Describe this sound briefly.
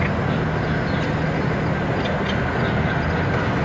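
Steady low mechanical hum over a constant outdoor noise.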